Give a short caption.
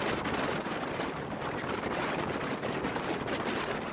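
Heavy wind buffeting on the microphone of a moving motorcycle, over the steady running of touring motorcycle engines in a group ride.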